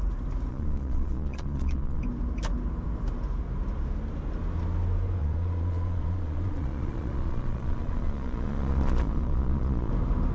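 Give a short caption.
Car driving along a road: a steady low rumble of tyres and engine.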